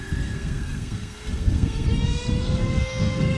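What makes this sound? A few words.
RC plane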